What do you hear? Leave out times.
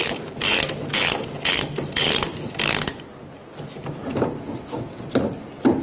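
Hand ratchet with a 15 mm socket on an extension, backing out the fuel tank strap bolt.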